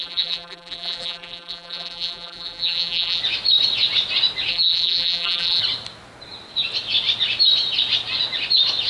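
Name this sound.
birds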